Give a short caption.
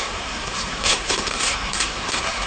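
Oracle and tarot cards being handled, with about ten irregular light clicks and snaps of card stock.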